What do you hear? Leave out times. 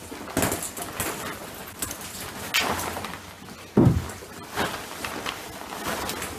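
Handling noise close to the microphone: rustling of a coat and things being moved, with a few sharp knocks.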